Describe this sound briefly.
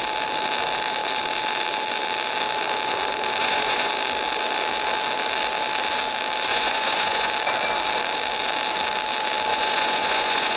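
Arc of a 500-amp MIG/MAG semiautomatic welder making a continuous bead: a steady, even hiss and crackle that does not break. A thin steady high tone runs underneath.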